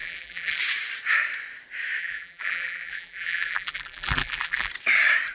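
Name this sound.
breathing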